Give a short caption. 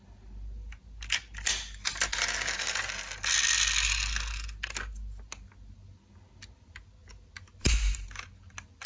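Diecast toy cars being handled: scattered clicks and clacks of small hard parts knocking together, with two stretches of rustling.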